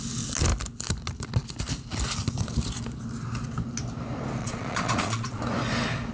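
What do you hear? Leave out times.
Protective plastic film being peeled off a new GoPro Hero 9 Black camera: a drawn-out crinkly tearing.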